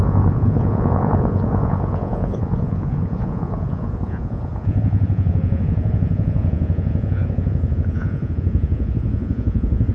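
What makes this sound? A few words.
vehicle engine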